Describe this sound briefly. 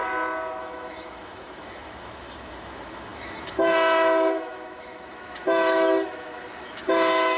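Union Pacific diesel freight locomotive's horn sounding the grade-crossing signal: long, long, short.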